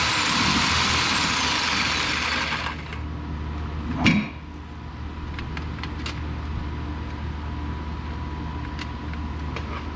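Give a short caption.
Cordless reciprocating saw running in four long bursts, its motor whine rising and falling with the trigger as it cuts through metal in the front suspension. A couple of sharp metallic knocks come in the pauses between the bursts.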